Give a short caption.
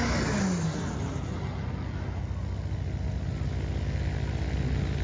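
Embraer A-29 Super Tucano turboprop aircraft flying aerobatics overhead.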